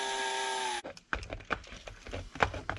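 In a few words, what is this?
electric screwdriver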